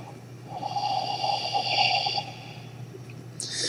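A man blowing one long, steady breath of about two seconds onto a small sensor board held at his lips, followed by a short breath in just before the end.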